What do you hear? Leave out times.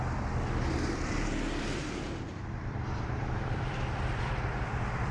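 Interstate traffic passing at highway speed: a steady rush of tyres and engines, with single vehicles swelling as they go by.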